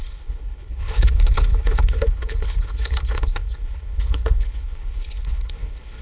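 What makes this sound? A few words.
fish basket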